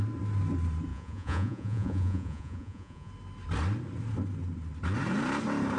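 Pickup truck engine accelerating, heard from inside the cab. The revs climb four times in succession, as when shifting up through the gears.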